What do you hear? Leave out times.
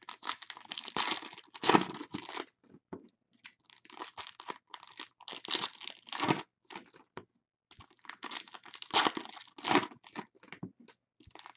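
Silver foil packs of 2017 Bowman Chrome baseball cards torn open one after another, the wrappers crinkling and tearing as the cards are pulled out.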